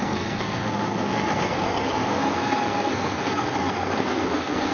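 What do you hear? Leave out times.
Freight train diesel locomotives and cars rolling past on the rails.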